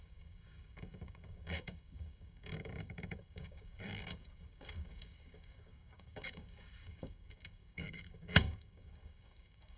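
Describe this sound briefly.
Plastic clicks, taps and rustles as a BMW E36 fuel pump and level sender assembly is handled and worked into the fuel tank opening. A single sharp click, the loudest sound, comes late on.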